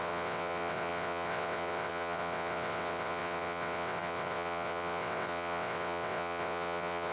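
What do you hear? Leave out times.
Super 8 film projector running, a steady, even mechanical whirr and rapid clatter that does not change as the train passes or the shot cuts.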